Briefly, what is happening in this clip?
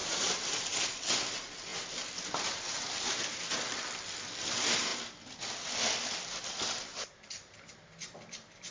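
Sheets of newspaper rustling and crinkling as they are gathered up off a floor.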